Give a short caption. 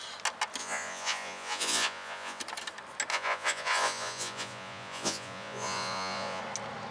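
Irregular metallic clinks and clicks of hand tools and a steel brake line being handled and fitted at a car's floor pan.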